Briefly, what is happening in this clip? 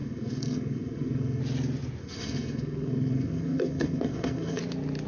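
A steady low motor hum runs under the handling of a plastic jar full of rolled paper slips.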